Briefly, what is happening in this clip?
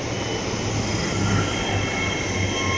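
LNER Azuma (Hitachi) train passing close by, its wheels rumbling on the rails.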